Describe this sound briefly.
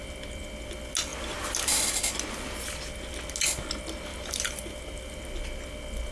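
A person chewing food quietly.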